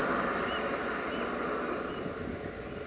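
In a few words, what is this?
insect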